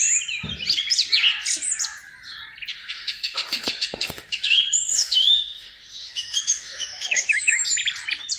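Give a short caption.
Alexandrine parakeet chirping and chattering almost without pause: a stream of high whistles, squeaks and quick trills, with a few short lulls.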